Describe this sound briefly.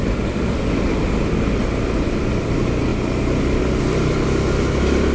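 Steady low engine rumble and road noise of slow traffic close behind a city bus.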